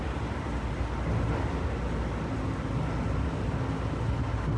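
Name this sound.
train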